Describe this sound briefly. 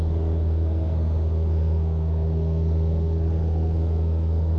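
Maule MXT-7 light aircraft's piston engine and propeller droning steadily in cruise flight, heard inside the cabin as a deep, even hum with a few steady tones above it.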